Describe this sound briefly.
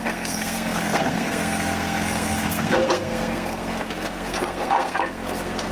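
John Deere 1025R compact tractor's three-cylinder diesel running steadily while its steel backhoe bucket scrapes and knocks against the edge of buried concrete and gravel, with a handful of sharp grating strokes as the teeth try to chip the slab.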